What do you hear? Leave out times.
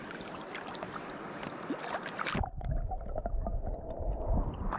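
River water splashing and sloshing against a camera held at the surface.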